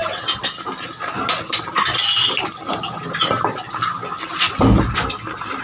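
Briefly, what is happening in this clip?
Scattered clinks and knocks of a utensil against a pot and a bowl.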